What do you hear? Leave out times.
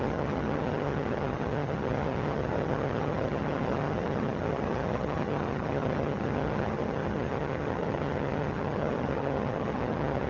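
Floodwater pouring through the open spillway gates of a concrete dam.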